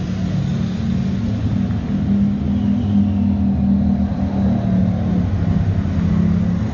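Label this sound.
motorcycle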